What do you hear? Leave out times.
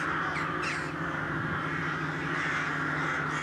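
SM42 diesel shunting locomotive's a8C22 engine running with a steady low hum.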